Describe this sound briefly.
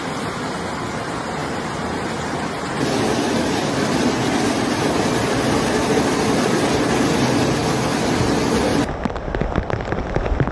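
Floodwater rushing through a street with rain, a steady hiss of water and wind on the microphone, in several short clips that cut abruptly from one to the next.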